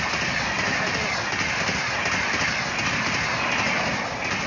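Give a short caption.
Express train's passenger coaches passing at speed close by: a loud rushing din with the wheels clattering rhythmically over the rails.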